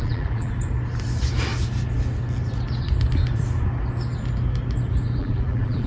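Steady low background hum with faint, short high ticks and chirps scattered through it.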